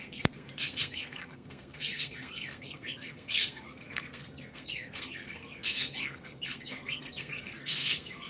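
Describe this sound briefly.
Green-cheeked conure grinding its beak.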